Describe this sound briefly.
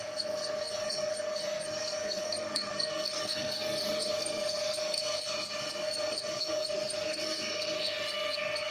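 Bamboo toothpick-making machine running: a steady motor whine with a fast, regular ticking over it.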